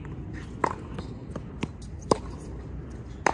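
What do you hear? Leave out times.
Tennis racket striking the ball over and over in a forehand and backhand drill on a hard court.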